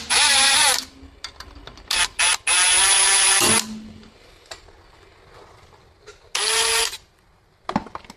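Cordless drill-driver running in several short bursts, its whine wavering and rising as it spins up, backing a Torx bolt out of a Ford 3V cam phaser. A sharp metallic click comes about seven and a half seconds in.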